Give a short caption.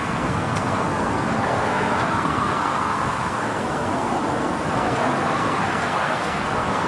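Steady road traffic noise from cars passing on the street, swelling and easing a few times as vehicles go by.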